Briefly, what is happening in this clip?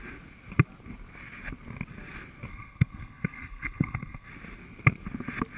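Sea kayak being paddled.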